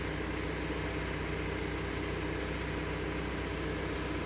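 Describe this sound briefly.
Genie GTH-5519 telehandler's diesel engine running steadily at idle.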